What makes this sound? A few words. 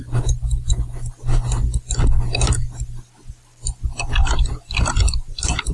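computer mouse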